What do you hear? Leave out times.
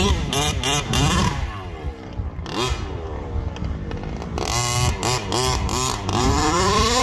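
HPI Baja 5T 1/5-scale petrol RC truck's two-stroke engine revving up and down over and over under hard throttle, with quick throttle chops between bursts.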